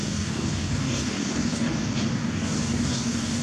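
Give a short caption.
Potter's wheel turning with a steady low hum and hiss, while a wet sponge presses against the base of a spinning clay jar.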